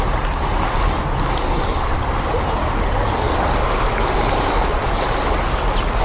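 High, fast river current running past the bank, a steady wash of water, with a single sharp click near the end.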